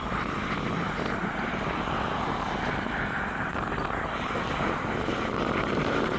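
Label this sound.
wind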